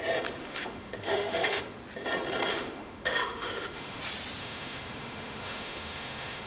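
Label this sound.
drill press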